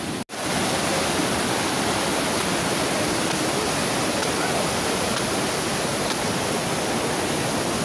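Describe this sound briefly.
Muddy floodwater pouring over a wide lake weir and churning through rocky rapids below: a steady, heavy rush of water.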